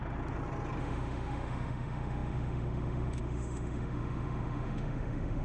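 Heavy air-braked vehicle's engine running steadily as it pulls away, with a steady whine over the low engine hum.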